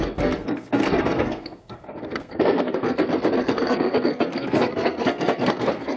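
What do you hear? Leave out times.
Steel sockets and tools rattling and clattering inside a closed hard plastic tool case as it is shaken hard.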